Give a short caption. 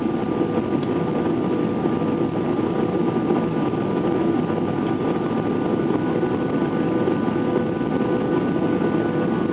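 Steady cabin noise inside an Airbus A320 in flight: the drone of the engines and rushing airflow, with a few faint steady tones above it.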